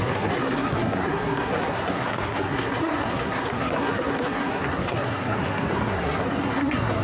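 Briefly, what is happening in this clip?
Steady rain falling on a window pane, a constant hiss with scattered single drops ticking through it.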